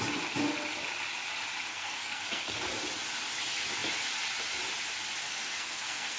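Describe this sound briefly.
Crab pieces dusted in corn flour sizzling steadily as they fry in a hot steel wok. A metal spatula knocks and scrapes against the wok a few times as they are stirred.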